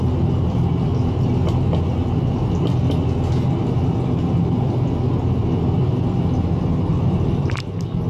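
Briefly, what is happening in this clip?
Small magnet-drive pump running steadily, circulating water through silicone tubing into a glass beaker: a continuous motor hum under the rush of flowing water, with a few sharp clicks along the way.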